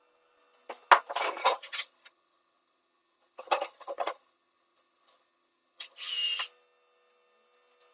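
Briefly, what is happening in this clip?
Short separate bursts of a power drill and hand-tool clatter while ceiling hangers are being fixed.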